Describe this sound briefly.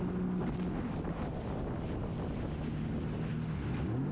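Jet ski engine running under way.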